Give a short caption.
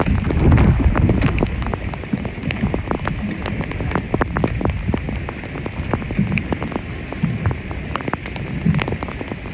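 Heavy rain spattering close to the microphone: a steady hiss of rain on the water with many sharp, scattered drop ticks.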